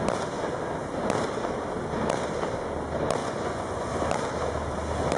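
Fireworks fired in sequence: a steady hiss and crackle of burning pyrotechnics, with a sharp bang about once a second.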